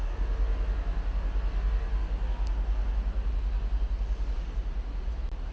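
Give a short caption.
Steady low rumble under a wash of outdoor street noise.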